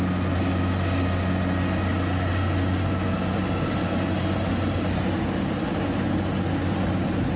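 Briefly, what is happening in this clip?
Kubota DC70 Plus combine harvester's diesel engine and harvesting machinery running steadily while it cuts rice: a loud, even drone with a deep hum underneath.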